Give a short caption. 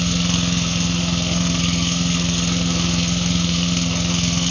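A vehicle engine idling steadily close by.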